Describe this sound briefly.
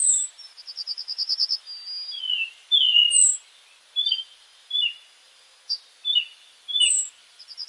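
Birds chirping and calling: short high chirps and quick downward whistles, with several fast trills, in irregular bursts with short pauses between.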